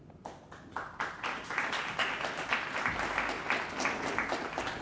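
Audience applauding: a few claps about half a second in, building quickly to steady applause, thinning out near the end.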